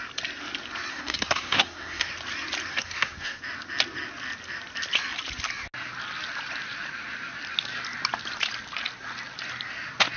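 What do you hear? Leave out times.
Waterfowl calling.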